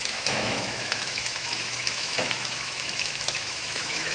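Marinated boneless chicken pieces frying in hot oil in a non-stick kadhai, a steady fine sizzle and crackle on a slow-to-medium flame. A faint low hum runs underneath from about half a second in.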